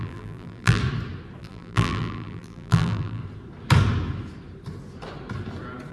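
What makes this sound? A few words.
basketball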